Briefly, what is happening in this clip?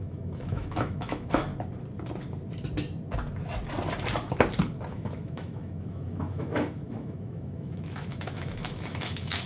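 Hands handling cardboard hockey card boxes, with scattered light taps and knocks.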